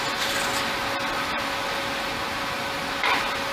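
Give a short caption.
A few short, sharp metallic clinks as a steel card scraper is handled at a bench vise and laid on the wooden bench top.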